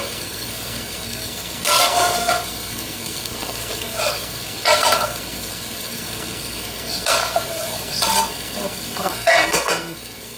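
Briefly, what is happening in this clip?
A utensil stirring okra in a cooking pot, knocking and scraping against the pot in short clusters of clinks with pauses between, over a steady background hiss.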